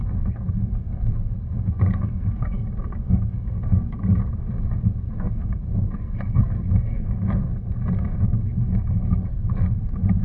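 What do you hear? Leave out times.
Steady low rumble of wind and travel noise on the microphone of a camera moving along a forest path, with a faint steady hum underneath.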